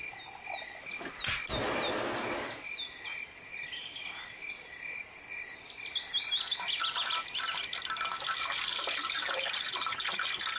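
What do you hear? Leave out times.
Highland forest ambience.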